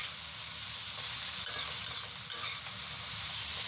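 Pork and green vegetable stems stir-frying in a hot wok, sizzling steadily, while a metal spatula tosses them and knocks against the pan a few times.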